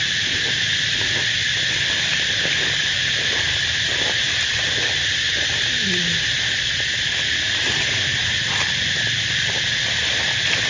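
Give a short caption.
Steady, high-pitched drone of a tropical insect chorus, with faint, scattered rustles of dry leaves underneath as macaques shift about on the leaf litter.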